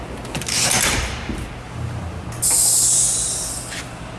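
Steady low hum with a few sharp clicks and a brief hiss about two and a half seconds in.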